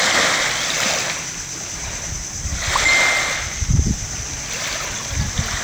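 Small waves washing up on a pebble beach, swelling at the start and again about three seconds in. Wind buffets the microphone in low rumbles about four seconds in and again near the end.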